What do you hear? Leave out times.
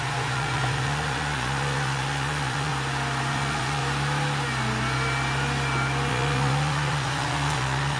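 Engine of a tracked eight-wheeled amphibious ATV running steadily at low speed, its pitch wavering slightly up and down as the machine crawls over logs.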